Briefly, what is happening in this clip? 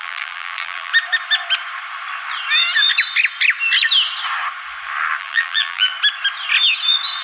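Yellow-vented bulbuls calling.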